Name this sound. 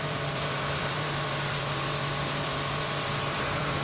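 pressure washer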